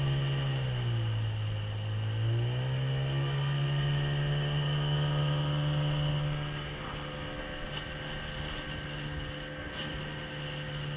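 Boat motor running steadily. Its pitch drops briefly about one and a half seconds in as the throttle eases, then comes back up, and it runs a little quieter over the second half.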